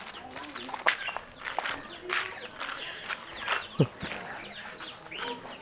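Chickens clucking and birds chirping in short, scattered calls, with a single dull thump about four seconds in.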